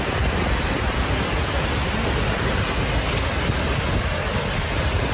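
Steady roar of a waterfall, with wind buffeting the microphone in a low rumble.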